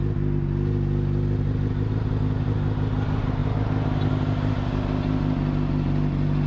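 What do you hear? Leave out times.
Motorcycle engine running at a steady, even pitch while being ridden along the road.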